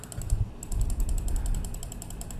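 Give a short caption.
Computer mouse scroll wheel spun in three quick runs: rapid, evenly spaced ratcheting clicks.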